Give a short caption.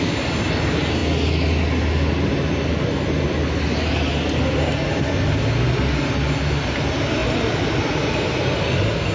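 Steady jet aircraft noise on an airport apron: a low hum under a wide, even hiss.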